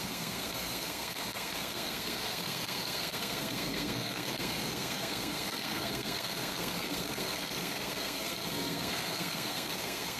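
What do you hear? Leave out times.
Thunderstorm: steady rain with low rumbles of thunder rolling in several times.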